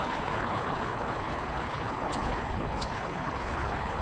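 Steady traffic and road noise: an even rumble of passing vehicles, with a couple of faint ticks about halfway through.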